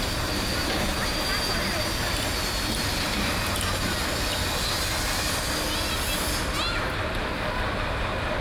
板橋石雕公園, Banqiao Dist., New Taipei City - in the Park
in the park, Children are Playing, Sound from the construction site